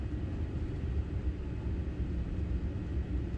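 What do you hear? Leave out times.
Steady low rumble inside the cabin of a Boeing 787-8 Dreamliner on final approach, heard from a window seat beside the wing: engine and airflow noise with a faint steady hum and no sudden changes.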